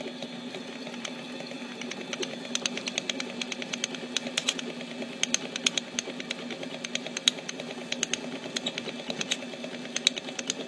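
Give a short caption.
Mini metal lathe running with a steady hum while a tap in the chuck hobs teeth into a bolt turning in a hobbing jig, with a rapid, irregular clicking rattle throughout. The setup vibrates a lot, which the machinist takes to mean it is not making a great cut.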